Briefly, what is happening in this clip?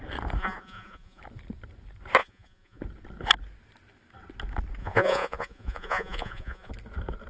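Underwater handling noise from a speargun-mounted camera: irregular knocks, clicks and sloshing water as a diver grips a speared gilthead seabream on the gun's shaft near the surface.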